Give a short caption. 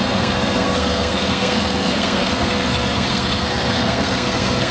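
Heavy truck's diesel engine running steadily, under an even, dense road noise.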